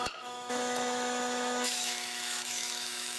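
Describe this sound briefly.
Woodworking jointer and thickness planer running with a steady motor hum while the cutterhead shaves a wooden block, a loud rushing noise that drops away briefly now and then.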